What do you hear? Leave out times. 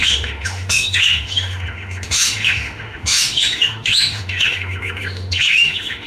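Budgerigar chirping.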